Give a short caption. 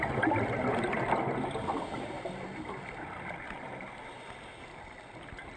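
Scuba regulator exhaust bubbles from a diver's exhalation, heard underwater as a loud gurgling rush. It comes in two breaths.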